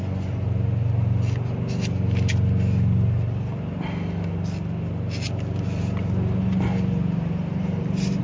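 A lawn mower engine running steadily, its drone swelling and easing, with a handful of sharp scissor snips and clicks close by.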